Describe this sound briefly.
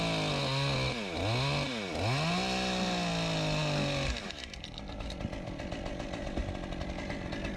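Chainsaw revving hard several times in a row, its pitch sweeping up and down with each blip of the throttle.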